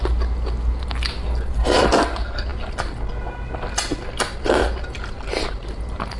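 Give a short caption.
Close-miked mouth sounds of a person eating wide wheat noodles in soup: repeated slurps of noodle strands with chewing in between.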